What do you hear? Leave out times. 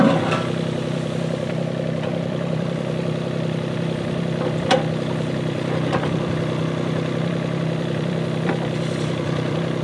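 Yuchai YC15-7 mini excavator's diesel engine running steadily while the hydraulics work the arm.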